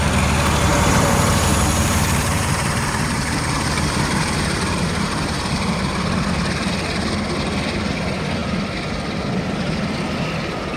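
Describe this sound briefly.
Diesel locomotive hauling a train of coaches approaches with its engine running.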